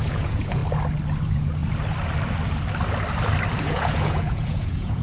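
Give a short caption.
Small Lake Michigan waves lapping onto a pebble shore.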